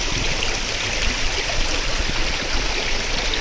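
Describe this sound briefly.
Mountain river rushing steadily over rocks: an even, unbroken hiss of flowing water.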